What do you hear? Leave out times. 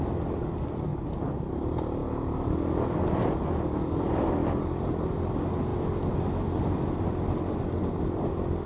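Honda 200SX quad's single-cylinder four-stroke engine running under throttle over a bumpy dirt trail.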